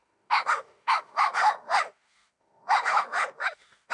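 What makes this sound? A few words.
dog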